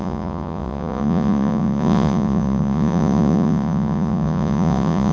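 Street traffic heard from a double-decker tram: a steady low motor hum that gets louder about a second in, among passing buses.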